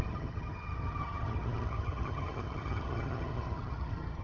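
Ride noise from a moving two-wheeler: wind buffeting the camera microphone as a steady low rumble, with the engine running evenly and a faint steady whine underneath.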